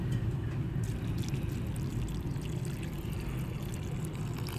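A stream of water pouring steadily into a pool of muddy water in a pit, splashing as it lands.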